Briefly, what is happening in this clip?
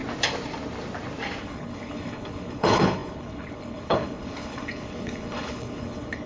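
Fork and dinner plate clinking in a few light taps.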